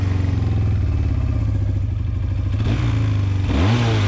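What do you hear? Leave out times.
SMC Barossa 250 quad's engine running while the quad drives along a dirt track.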